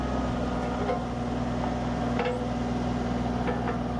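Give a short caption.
Kubota U35 compact excavator's three-cylinder diesel engine running steadily while the hydraulic boom and arm are worked, with occasional knocks.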